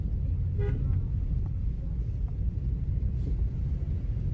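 Car driving on a wet road, heard from inside the cabin: a steady low rumble of engine and tyres. A brief toot sounds about a second in.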